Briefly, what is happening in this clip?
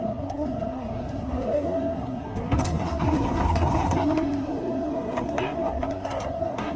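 Cat 309 CR mini excavator running, its engine and hydraulics giving a steady hum with a held whine.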